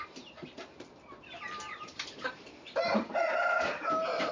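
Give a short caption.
Chickens clucking with a series of short calls.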